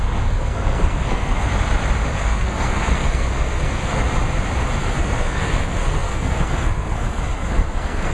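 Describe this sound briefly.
Steady road and traffic noise heard from inside a car, with a strong low rumble under an even hiss.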